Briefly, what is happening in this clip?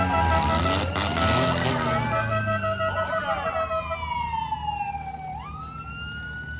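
Several demolition derby cars' engines revving up and down, with repeated crashes of metal on metal.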